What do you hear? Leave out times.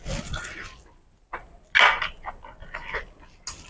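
Close-miked mukbang eating sounds: chewing and lip smacks.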